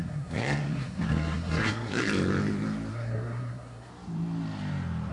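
A dirt bike engine running at a distance, its pitch rising and falling as it is ridden, with a few short rustles over it.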